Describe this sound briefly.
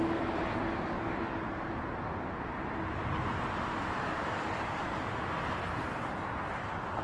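Boeing C-17 Globemaster III's four Pratt & Whitney F117 turbofan engines at climb power as it flies away after takeoff: a steady, broad jet noise.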